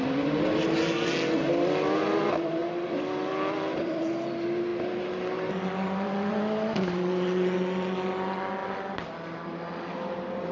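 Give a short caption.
Several endurance race cars going past in turn at racing speed. Their engine notes overlap and keep climbing and dropping in pitch with quick gear changes.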